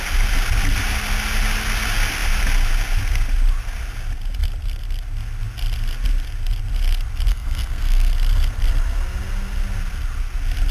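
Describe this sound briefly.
BMW E30 318is's four-cylinder engine running hard.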